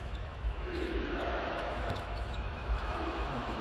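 A basketball being dribbled on a hardwood arena court, over a steady wash of arena crowd noise.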